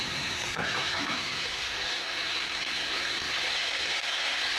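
Shredded drumstick flesh frying with onions in oil in a pan, sizzling steadily and getting louder toward the end. A wooden spatula stirs it, knocking sharply against the pan about half a second in.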